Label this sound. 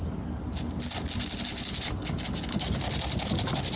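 cleaning brush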